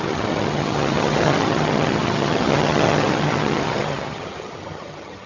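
A soft, even rushing noise like surf that swells gently and then fades away near the end.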